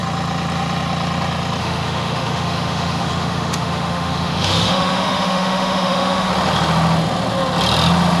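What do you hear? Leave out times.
Sonalika DI 35 tractor's diesel engine running steadily, its speed and loudness stepping up and down several times.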